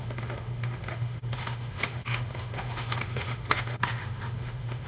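A small cardboard product box being handled and opened by hand: card scraping and rustling, with a scatter of small clicks and taps.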